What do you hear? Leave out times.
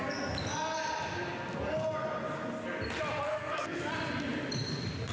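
Game sound in a gymnasium: a basketball bouncing on the hardwood court, short high squeaks of sneakers, and players' voices calling out through the hall.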